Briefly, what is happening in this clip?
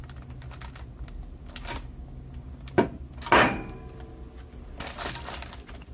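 Handling noises from a new carburetor: light rustling.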